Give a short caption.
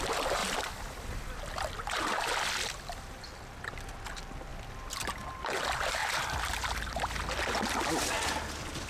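A hooked trout thrashing at the surface close to the bank, making a string of water splashes.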